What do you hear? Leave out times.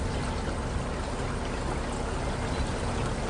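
A boat's motor running steadily at low speed, with water washing against the hull.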